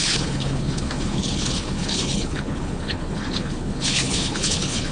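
Soft chewing of fried food, heard as scattered faint clicks, bunched about two and four seconds in, over a faint steady low hum.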